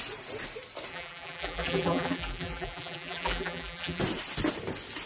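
A dog's claws clicking on a hardwood floor as it moves about, with irregular knocks and paper rustling among gift bags and wrapping.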